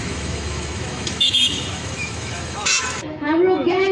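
Two short horn toots over steady engine and outdoor noise from a row of scooters and motorbikes, then a man's voice over a crowd near the end.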